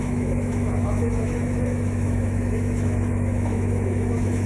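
Steady low mechanical hum holding a constant pitch, with faint voices murmuring in the background.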